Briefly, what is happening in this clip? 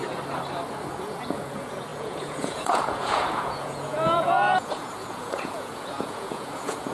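Cricket bat striking the ball.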